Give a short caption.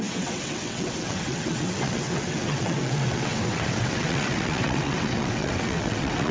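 A 0-6-0 tank steam locomotive passes close by hauling a goods train.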